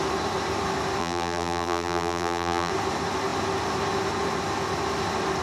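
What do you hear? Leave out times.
Lathe running under power feed while a boring bar takes the last few thousandths off the bore of a model diesel engine crankcase, the finishing cut: a steady machine hum with a constant tone throughout.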